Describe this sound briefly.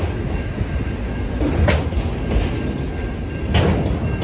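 Autorack freight cars rolling past close by: a steady rumble of steel wheels on the rails.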